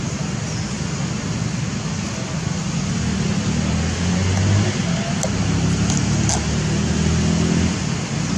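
Motor vehicle traffic: a steady road rumble with an engine hum that swells through the middle as a vehicle passes, and two sharp clicks about halfway through.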